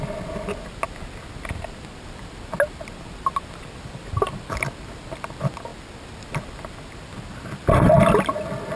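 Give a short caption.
Underwater recording.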